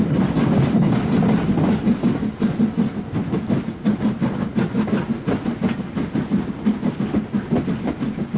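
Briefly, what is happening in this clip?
GNR VS class 4-4-0 steam locomotive pulling away with its train, a rapid run of exhaust beats and the rattle of the coaches.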